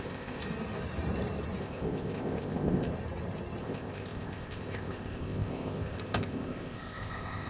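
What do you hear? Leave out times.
Weber grill rotisserie running: the electric spit motor turns the pork shoulder with a steady running noise and a faint whine, over the steady hiss of the lit gas grill.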